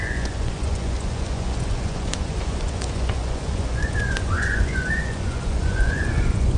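Small campfire crackling with scattered sharp pops over a steady low rumble, with short whistled bird calls at the start and again through the second half.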